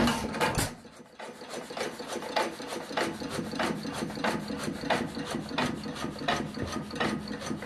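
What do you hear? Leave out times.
New Holland 1½ horsepower single-cylinder, hopper-cooled hit-and-miss engine running, with a quick, even ticking from its valve gear and governor latch as the flywheels coast.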